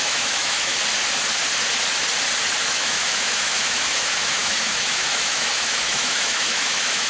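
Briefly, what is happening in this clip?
Small waterfall splashing over a rock ledge into a pool: a steady, unbroken rush of falling water.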